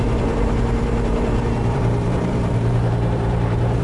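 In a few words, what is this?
aircraft engine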